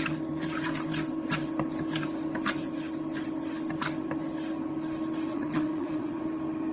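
Roasted moong dal stirred in a steel pot with a spatula: grains scraping and rattling, with sharp clicks of the spatula against the pan, stopping about six seconds in. A steady electrical hum runs underneath.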